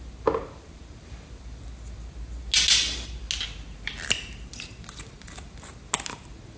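Nail polish bottles being handled and their caps twisted, giving a run of hard little clicks and clacks. Two sharp clacks close together a little over two seconds in are the loudest; lighter clicks follow.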